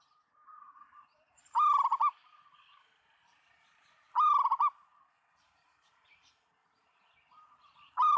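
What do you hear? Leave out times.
A local zebra dove (perkutut) singing.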